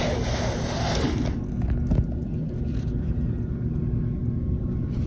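A hand iron pushed along a folded cotton quilt binding, its sole rubbing over the fabric in a steady hiss that stops about one and a half seconds in. A light knock follows, then only a low steady room hum.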